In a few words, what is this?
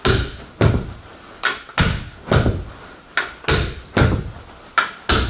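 carpet kicker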